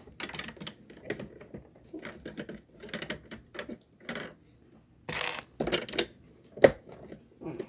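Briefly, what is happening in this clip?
Plastic Lego pieces clicking and rattling as they are handled and pressed together: a string of small irregular clicks.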